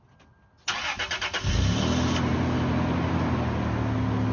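A 2000 Toyota 4Runner's engine being started. About a second in the starter cranks briefly with a rapid pulsing, then the engine catches and settles into a steady idle.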